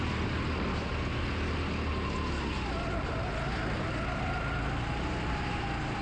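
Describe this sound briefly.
Onboard sound of a Rimo kart's Honda GX270 single-cylinder engine running hard, its note rising and falling again and again with acceleration and lifting through the corners.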